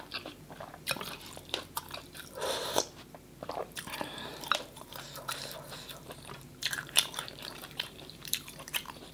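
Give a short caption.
Close-miked mouth sounds of a person eating a bowl of noodle soup: steady chewing with small wet clicks and smacks.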